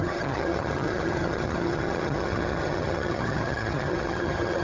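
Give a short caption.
Cruiser motorcycle's engine running while riding at a steady road speed, a constant engine hum over buffeting wind noise.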